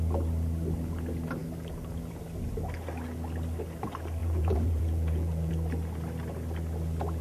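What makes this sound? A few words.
trolling motor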